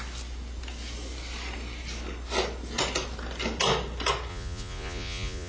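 A money box being opened and handled: a faint click near the start, then a handful of short knocks and clacks between about two and a half and four seconds in.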